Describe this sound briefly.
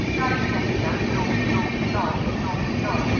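Double-decker coaches of the 12931 AC Double Decker Express running past on the rails, a loud steady rumble of wheels and running gear with some clickety-clack.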